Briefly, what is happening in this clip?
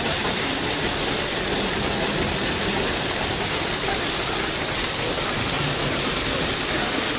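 Steady rush of falling water from a waterfall, an even noise with no breaks, with faint voices of people under it.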